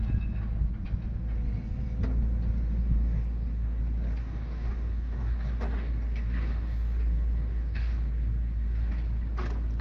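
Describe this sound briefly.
Excavator engine running steadily while its log grapple handles cedar logs.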